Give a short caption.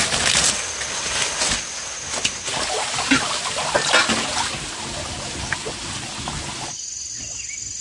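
Scattered sharp knocks and clicks.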